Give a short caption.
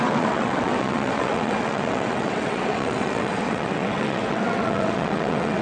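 Steady running noise of a train in motion, with a low hum under it.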